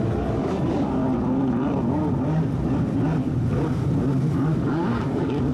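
Two-stroke jet ski engines running close by, their pitch rising and falling as the riders throttle through turns.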